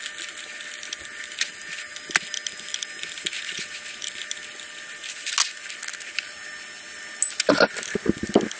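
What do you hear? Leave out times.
Small tools and plastic parts being handled on a workbench.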